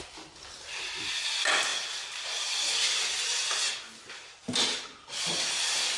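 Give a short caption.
Scraping swishes of a pole-mounted drywall finishing tool drawn through joint compound along the wall, in several strokes.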